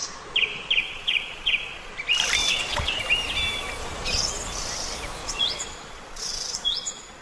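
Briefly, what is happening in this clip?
Small birds singing, with short chirps and trills repeated over a steady outdoor background hiss.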